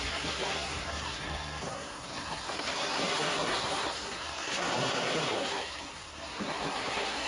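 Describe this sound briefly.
Small waves lapping onto a sandy beach, washing in and drawing back in several gentle swells.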